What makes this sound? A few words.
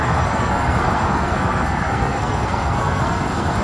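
vehicle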